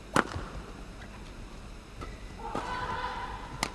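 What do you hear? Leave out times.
Badminton rackets striking a shuttlecock in a rally: sharp single hits.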